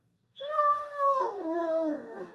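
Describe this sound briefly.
Great Dane howling.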